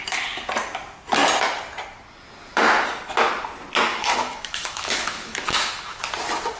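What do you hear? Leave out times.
Plastic kit parts being unpacked from a cardboard box and set down on a table: irregular rustling and crinkling of packaging with a few sharp plastic clacks.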